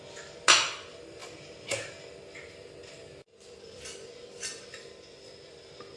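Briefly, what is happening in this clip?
Steel ladle and lid clinking against an aluminium pressure cooker while soup is stirred and scooped out.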